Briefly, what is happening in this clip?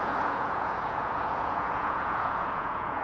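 A 2022 Tesla Model Y Long Range dual-motor electric SUV pulling away hard from a standstill past a camera at the roadside.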